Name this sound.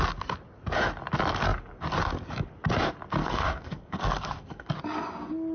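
rolling pin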